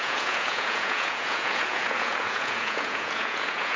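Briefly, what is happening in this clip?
The last notes of a koto ensemble fade out.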